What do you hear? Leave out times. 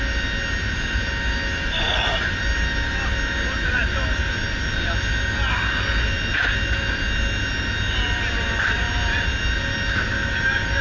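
Steady drone of a C-130J's four turboprop engines heard from inside the cargo hold: a low rumble under a constant high whine.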